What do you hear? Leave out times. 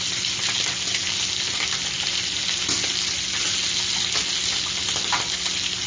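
Smoked bacon frying in a pan: a steady sizzle, with a few sharp clicks over it.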